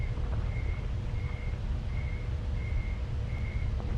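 A quiet pause: low room noise with a faint steady hum, and a soft, short high chirp that repeats about every 0.7 seconds.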